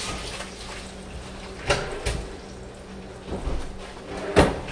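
Running tap water dies away at the start, then about four scattered sharp knocks and clunks from things being handled, the loudest near the end.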